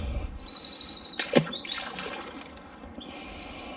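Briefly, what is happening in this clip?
Songbirds singing, with fast runs of high, quickly repeated chirping notes throughout. A couple of sharp knocks cut in.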